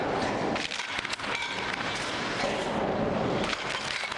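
A string of firecrackers going off in loud, dense, continuous crackling, with a few sharper cracks about a second in.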